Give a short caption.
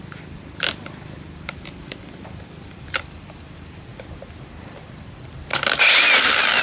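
Cordless angle grinder with an abrasive disc.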